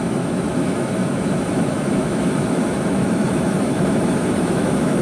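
Homemade Ron Reil-style propane forge burner running with a loud, steady rush of burning gas, growing slightly louder partway through.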